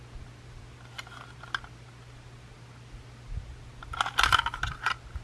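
Plastic Plarail toy train being handled and turned over in the hands: a few faint clicks, then a short cluster of light plastic clicks and rattles about three and a half seconds in.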